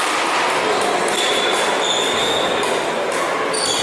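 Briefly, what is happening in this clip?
Badminton hall ambience: a steady reverberant murmur with occasional sharp shuttlecock hits and short high squeaks of shoes on the court floor.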